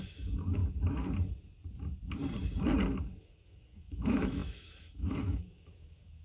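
Electric longboard wheel turned by hand about four times, the timing belt and unpowered motor rumbling briefly with each spin, to check the belt tension on a freshly tightened motor mount.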